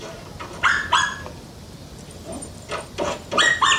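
A dog barking in short yips: two about a second in, then a quick run of several near the end.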